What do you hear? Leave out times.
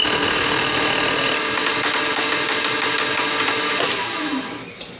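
Precision Matthews PM-25MV benchtop milling machine running, a steady machine hum made of many tones.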